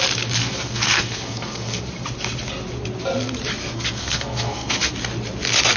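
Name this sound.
plastic wrapping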